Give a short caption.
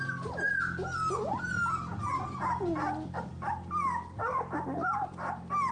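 A litter of two-and-a-half-week-old Labradoodle puppies squeaking and whimpering without pause: many short, high calls that slide down in pitch, overlapping one another.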